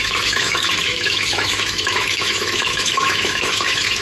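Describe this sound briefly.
Chicken frying in hot oil in a stainless steel pot: a steady sizzle dense with fine crackles.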